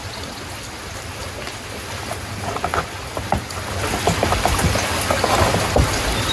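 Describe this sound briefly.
Knife cutting into a soft block of butter in a clay bowl, with soft scraping and small clicks of the blade and bowl.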